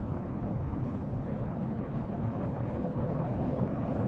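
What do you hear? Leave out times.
BMW M240i's B58 turbocharged straight-six through a resonator- and particulate-filter-delete Scorpion exhaust, driven hard, heard inside the cabin.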